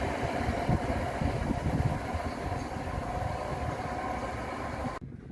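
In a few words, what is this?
electric train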